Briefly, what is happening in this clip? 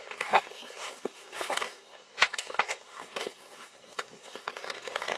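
Cardboard and plastic packaging handled while a mitre saw is lifted out of its box: irregular rustling, crinkling and short knocks.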